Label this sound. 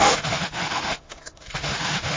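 hedge trimmer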